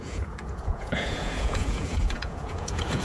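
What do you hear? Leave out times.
A few faint, sharp plastic clicks from a multi-pin wiring-harness connector being handled and fitted together.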